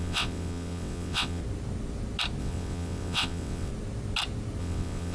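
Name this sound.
clock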